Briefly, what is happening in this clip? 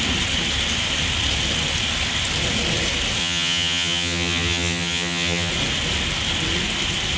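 HO scale ore cars rolling along model track, their metal wheels giving a steady, even hiss with a low rumble beneath.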